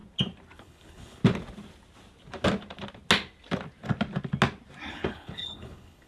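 Plastic pet carrier being latched shut: a series of sharp clicks and knocks as its side clips are snapped on and the plastic shell is pressed together.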